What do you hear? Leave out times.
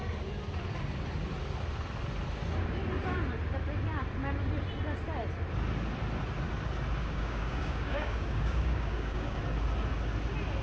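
A fire engine's engine running at idle close by, a steady low hum.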